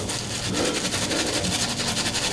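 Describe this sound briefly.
A 70/30 badger-and-boar shaving brush scrubbing faintly and steadily against a wet beard, a soft bristly rubbing. The water left in the beard is making the lather collapse.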